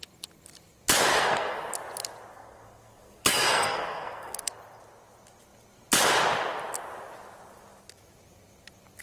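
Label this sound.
revolver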